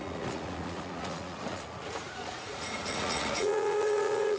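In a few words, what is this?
train horn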